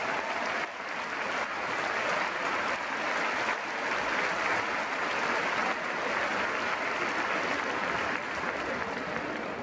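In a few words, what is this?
audience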